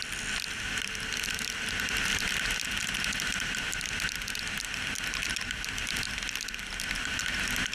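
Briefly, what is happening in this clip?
Heavy rain spattering and crackling against a GoPro Hero3's camera housing on a moving motorcycle, a dense steady patter of countless small drop hits over wind and wet-road noise.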